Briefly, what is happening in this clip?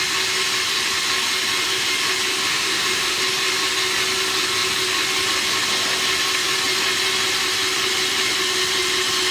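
Lego Technic Power Functions electric motor and plastic gear train whirring steadily, spinning the model helicopter's main rotor and driving the winch.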